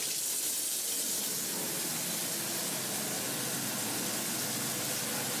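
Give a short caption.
Steady watery hiss and bubbling of pots boiling on a gas stove, the lidded pot at a rolling boil over lit burners.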